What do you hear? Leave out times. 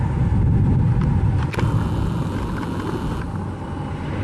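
Four-engine Boeing 747-400 jetliner landing and rolling out on the runway.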